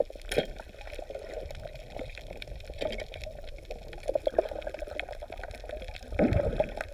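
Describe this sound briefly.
Water and bubbling heard underwater, muffled, with many scattered sharp clicks.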